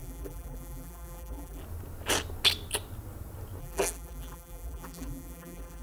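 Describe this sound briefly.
Close-up chewing and eating sounds from a person eating eba and okro-melon soup with goat meat and smoked fish by hand.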